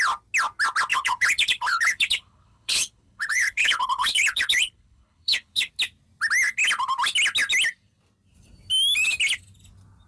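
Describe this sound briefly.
White-rumped shama (murai batu) singing.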